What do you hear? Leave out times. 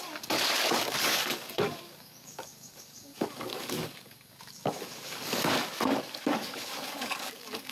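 Fan-palm fronds being chopped from a tree: sharp chop strikes and the dry rustling of the big leaves as they come down, in several loud bursts.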